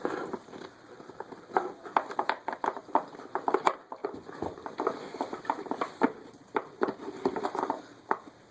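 A dog's nose and paws working a wooden Dog Fighter treat puzzle: irregular clicks and knocks of the wooden pegs and corks being nudged in their holes, with soft rustling between them.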